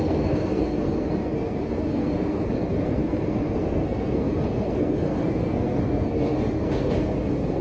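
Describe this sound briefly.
MBTA subway train running, heard from inside the operator's cab: a steady rumble of wheels on rail with scattered clicks over the rail joints.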